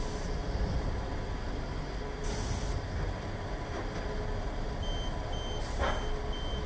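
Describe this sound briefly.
Petrol pump dispensing fuel into a motorcycle's tank: a steady hum over low traffic rumble.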